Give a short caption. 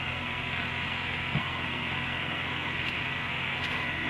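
1998 Toyota Camry cold-started.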